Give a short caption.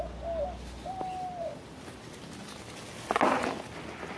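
A bird calling in the background.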